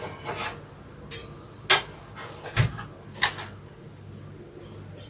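A quiet room with a handful of short, faint clicks and knocks, spaced roughly a second apart.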